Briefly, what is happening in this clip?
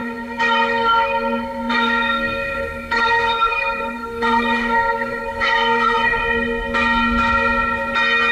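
A single B-flat church bell, cast by Achille Mazzola in 1928 and weighing 276 kg, swung in the Tyrolean style.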